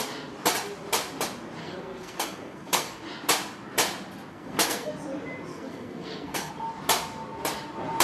CERN, Geneva, Switzerland - Spark chamber in the CERN exposition
Spark chamber is a device for detection and real-time visualization of charged particles produced when cosmic rays hit the Earth atmosphere. What you hear is a stream of sparks appearing on arrays of electrodes inside the chamber each time a charged particle flies through the chamber.
France métropolitaine, European Union